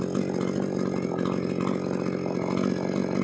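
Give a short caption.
Maximus 57cc two-stroke chainsaw engine running without cutting while its carburettor is adjusted with a screwdriver, the engine speed shifting.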